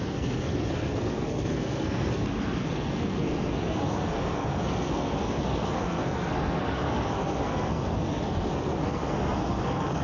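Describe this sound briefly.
Water rushing through the dam's bell-mouth spillway into its outlet channel.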